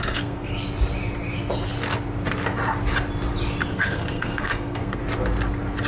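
Irregular light clicks, taps and rubbing of hand work on the greased underside of a spice mixer's bowl, packing grease around the drive hole to seal it against leaking oil. A quick run of clicks comes right at the start and a sharper tick about four seconds in, over a faint steady hum.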